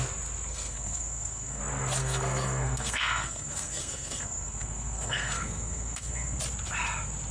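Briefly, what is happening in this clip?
Insects trilling in one steady, high-pitched drone.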